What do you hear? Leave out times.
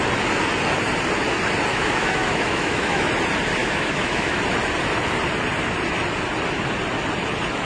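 Steady roar of a muddy flood river rushing in spate.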